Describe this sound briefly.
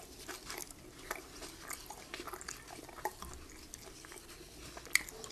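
Close-up, quiet chewing of soft rumali roti and mutton tikia.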